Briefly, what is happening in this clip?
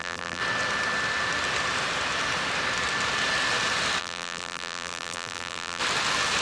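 Model train freight cars rolling steadily along the track, their wheels making a continuous rolling noise on the rails, with faint steady whining tones running underneath.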